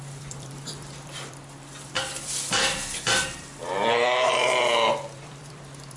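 A cow moos once, loudly, for about a second, just past the middle; two loud knocks come shortly before it. A steady low hum runs underneath.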